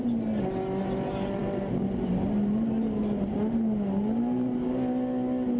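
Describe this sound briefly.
Citroën Saxo rally car's four-cylinder engine, heard from inside the cockpit, pulling hard with its pitch climbing slowly through one gear.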